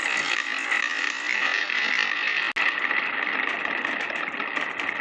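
A stream of glass marbles rolling down a wooden marble-run slope: a continuous dense clatter of glass on wood and glass on glass, broken by a momentary drop-out about two and a half seconds in.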